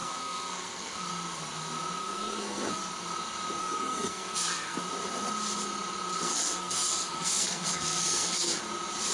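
Pencil on paper and a large paper sheet being smoothed by hand: short scratchy strokes, clustered in the second half, over a steady high whine and a low wavering hum.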